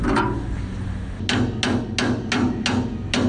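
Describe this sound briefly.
A hammer beating on the steel hardware of an old trailer's axle to free it for removal.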